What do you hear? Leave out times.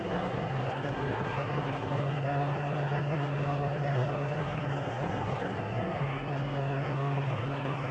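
A heavy engine running steadily and loud.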